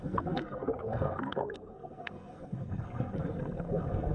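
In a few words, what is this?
scuba bubbles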